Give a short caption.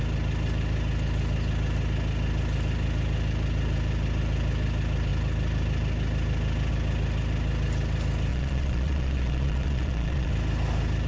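A vehicle engine idling steadily: a low rumble with constant tones above it, unchanging throughout. A few faint, brief crackles come and go over it.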